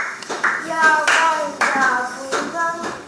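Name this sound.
clapping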